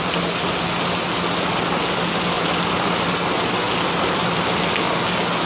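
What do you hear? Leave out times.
Steady rain falling on surfaces, an even, unbroken patter, with a low steady tone running underneath.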